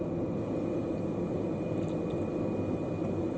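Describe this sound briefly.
Steady low rumble of background noise with a thin, steady high whine running over it; no bird calls.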